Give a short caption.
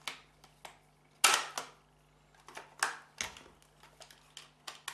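Hard plastic parts of a Mercedes-Benz W202 automatic gear selector assembly being handled and fitted by hand, giving irregular clicks, knocks and clatters, with a few louder knocks, under a faint steady hum.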